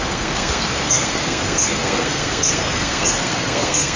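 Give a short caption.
Steady rushing of falling water from a waterfall.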